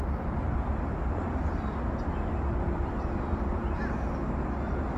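Steady low rumbling outdoor background noise with no distinct event.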